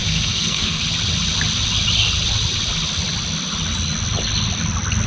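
Shallow river water trickling over a gravel bar, a steady faint rushing, with a thin steady high-pitched tone over it.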